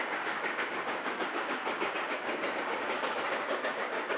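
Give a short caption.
Narrow-gauge K-36 class steam locomotive 487 working steam.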